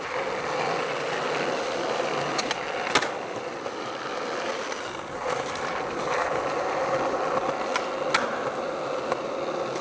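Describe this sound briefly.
Skateboard wheels rolling over concrete with a steady roar, broken several times by sharp clacks of the board popping and landing.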